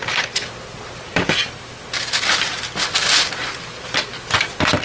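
Paper and packaging being handled: crinkling rustles with a few sharp taps, the longest rustle between about two and three and a half seconds in.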